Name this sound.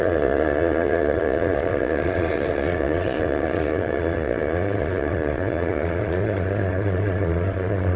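model train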